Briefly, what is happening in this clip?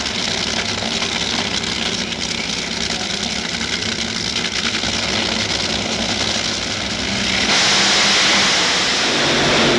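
Two nitro-burning, supercharged Funny Car V8 engines idle at the starting line with a steady, rumbling run.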